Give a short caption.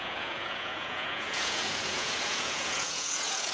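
Small electric motor and gears of a toy remote-control car whirring steadily as it drives.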